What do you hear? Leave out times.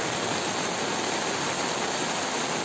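Heavy rain and fast floodwater rushing across a street, a loud steady roar of water.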